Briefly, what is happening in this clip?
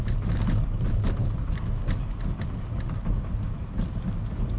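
Bicycle ride recorded from the bike: wind rumbling on the microphone over the hum of the tyres rolling.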